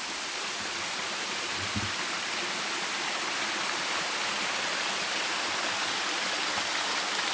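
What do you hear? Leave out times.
Mountain stream rushing over rocks.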